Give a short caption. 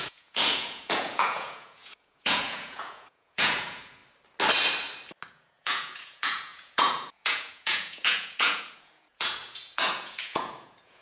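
A restored axe chopping thin sticks and branches on a wooden chopping block.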